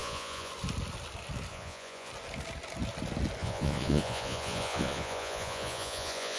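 Wind buffeting the microphone in uneven gusts, over the faint steady running of a Bassett-Lowke clockwork tinplate Royal Scot and its coaches on the garden track.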